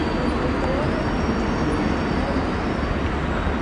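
A diesel multiple unit approaches slowly over the station pointwork with a steady low rumble. A thin, high, steady wheel squeal runs through it.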